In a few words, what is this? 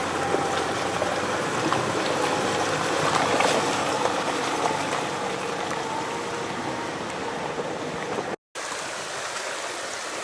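stream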